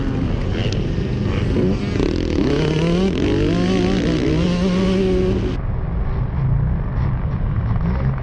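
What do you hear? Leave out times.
Motocross dirt bike engine revving up and down hard over wind noise on the on-bike camera.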